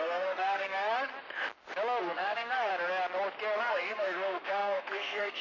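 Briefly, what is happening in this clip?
CB radio receiver on AM.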